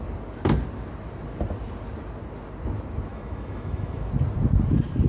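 Plastic trim hatch under a car's dashboard being handled and opened: one sharp plastic click about half a second in, a few lighter knocks, and low rubbing and rumbling near the end.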